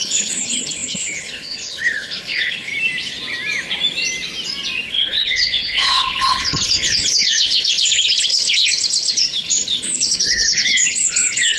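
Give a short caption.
Songbirds chirping and singing.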